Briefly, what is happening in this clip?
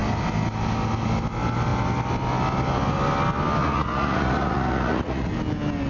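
A 2003 Suzuki SV650S's 645 cc V-twin engine, heard from inside the rider's helmet with wind rush.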